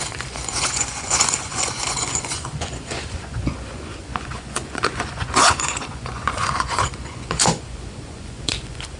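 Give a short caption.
Small plastic containers being handled while sequins, sprinkles and foam beads are shaken out of them onto slime. It comes as scattered sharp clicks and taps with crinkly rustling between them.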